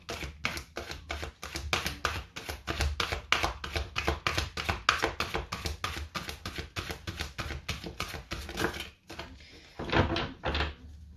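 A deck of oracle cards shuffled by hand: a rapid run of card flicks and snaps, about five or six a second, then two longer sliding rustles about nine and a half seconds in.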